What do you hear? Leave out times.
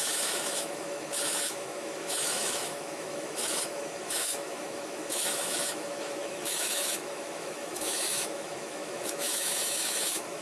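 Steel knife-handle scale being electro-etched, with a welding machine as the power source.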